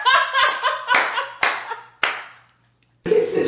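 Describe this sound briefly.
Two women laughing hard, with shrieks and a long held cry.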